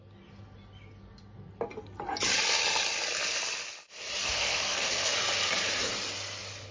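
Raw chicken pieces sizzling in hot oil in a pot, a loud frying hiss that starts suddenly about two seconds in after a few light knocks, breaks off for a moment, comes back and dies down near the end.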